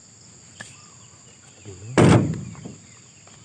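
One loud, sudden thump about two-thirds of the way through, amid small clicks of hands working on a chainsaw's cylinder block during disassembly, over a steady high drone of insects.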